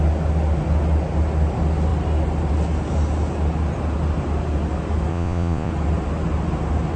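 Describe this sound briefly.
Steady rumble of a moving vehicle.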